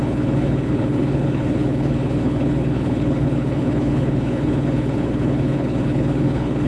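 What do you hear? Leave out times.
Siemens Siwamat 7163 washing machine running with its drum spinning: a loud, steady motor hum with a low tone that pulses at an even rhythm.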